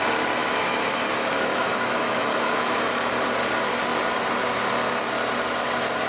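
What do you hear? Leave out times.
Plasser & Theurer 08-32 Unimat 4S track tamping machine running steadily as it tamps a railway switch: diesel engine and hydraulics with the tamping units working the ballast, a dense, unbroken mechanical din with a few faint knocks.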